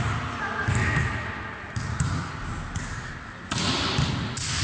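Volleyball being struck in forearm passes (bumps), with a few sharp slaps of the ball about two seconds in and near the end, echoing in a large sports hall.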